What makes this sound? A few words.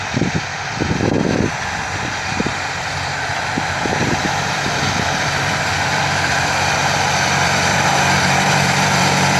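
tractor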